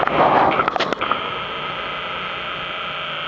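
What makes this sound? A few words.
emergency vehicle siren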